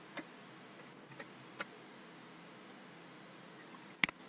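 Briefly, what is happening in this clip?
Computer mouse clicks over a steady low hiss.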